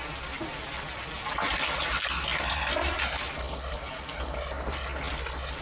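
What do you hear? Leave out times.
Mussel and tomato pasta cooking in a frying pan: the sauce sizzles while a utensil stirs and clinks against the pan.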